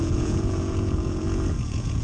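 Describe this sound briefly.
Small Honda single-cylinder four-stroke trail bike engine heard from the rider's seat, revving up and easing off again and again as it is ridden across rough grass.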